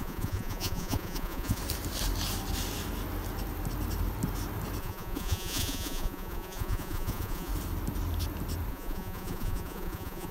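Pen nib scratching across paper as cursive words are written: many short strokes and ticks, with a longer scratchy stroke about five and a half seconds in, over a faint low hum.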